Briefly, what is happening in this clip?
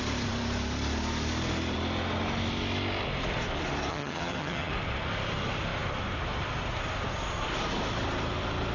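Honda Super Cub C125's single-cylinder four-stroke engine and exhaust running while riding, the pitch shifting with throttle and gear changes.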